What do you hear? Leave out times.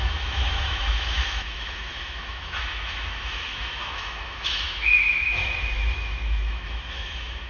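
Ice hockey rink sound: skate blades scraping and carving the ice over a low rumble.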